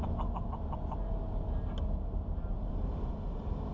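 Cummins turbo-diesel pickup engine running at speed, heard from inside the cab: a loud, steady low drone mixed with road noise.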